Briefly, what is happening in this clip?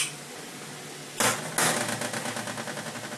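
Metal spoon clinking against a small glass bowl as butter is scraped off into it, a handful of sharp separate clicks.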